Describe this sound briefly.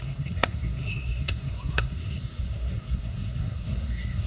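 Rural outdoor ambience.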